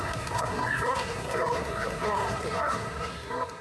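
Waterfowl on open water calling: a run of short calls that rise and fall in pitch, about two a second. The sound cuts off just before the end.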